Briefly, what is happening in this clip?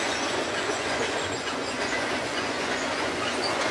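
Double-stack container freight train rolling past at speed: the steady, loud noise of the cars' wheels running on the rails, with faint high-pitched wheel squeals now and then.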